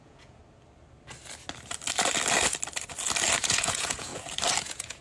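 A Prizm football card pack's foil wrapper being torn open by hand and crinkling. It starts about a second in and lasts about four seconds.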